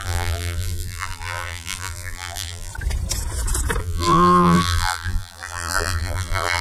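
Hands splashing and sloshing in shallow muddy water among rice stubble while groping for catfish. About halfway through comes a brief wavering vocal sound from a man.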